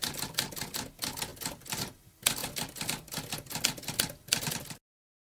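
Typewriter typing: a rapid run of key strikes with a short pause a little before two and a half seconds in, stopping about four and a half seconds in.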